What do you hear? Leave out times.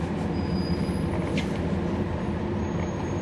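Cabin sound of a 2011 NABI 40-SFW transit bus on the move: its Cummins ISL9 inline-six diesel engine running steadily as a low drone, with road noise and a few faint squeaks and rattles.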